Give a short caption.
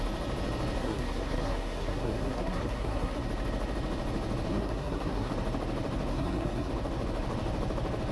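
Bell 206 JetRanger helicopter's turboshaft engine and rotor running steadily, heard from inside the cabin.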